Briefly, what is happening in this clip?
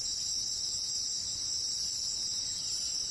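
Dense, unbroken high-pitched chorus of insects.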